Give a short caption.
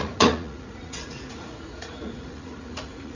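Metal spatula scraping and knocking against a steel kadhai as a pan full of grated carrots is stirred.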